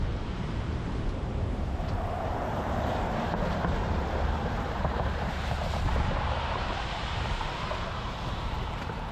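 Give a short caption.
Road traffic passing.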